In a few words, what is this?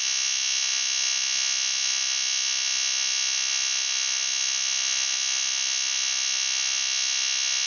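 TIG welder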